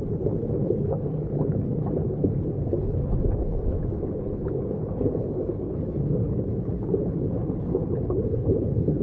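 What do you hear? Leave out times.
A steady low rumbling noise with faint scattered ticks.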